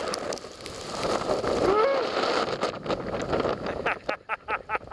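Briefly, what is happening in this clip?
Wind gusting across the microphone on an exposed snowy summit.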